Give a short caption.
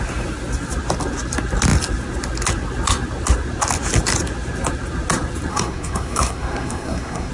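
Small plastic toy figures being handled, giving short, light clicks and taps against each other and the cardboard box, in scattered clusters with quiet gaps between.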